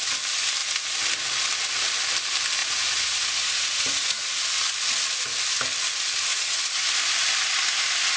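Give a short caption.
Stir-fry vegetables sizzling loudly in a hot wok.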